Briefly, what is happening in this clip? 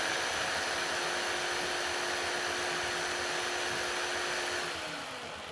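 Jigsaw running free without cutting, its blade stroking up and down.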